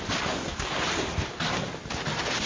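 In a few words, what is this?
footsteps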